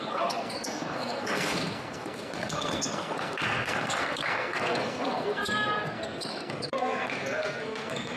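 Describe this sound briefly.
Basketball being dribbled on a hardwood gym floor, with indistinct voices of players and spectators calling out across the gym.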